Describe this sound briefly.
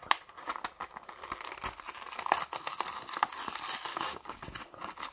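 Clear plastic blister pack being torn and pulled free from its cardboard backing card.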